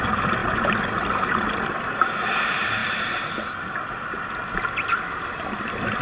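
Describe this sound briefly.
Scuba diver breathing through a regulator underwater.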